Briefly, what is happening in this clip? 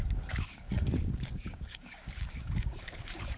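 Wind buffeting the microphone over water slapping and lapping against the hull of a small outrigger boat, with scattered irregular knocks.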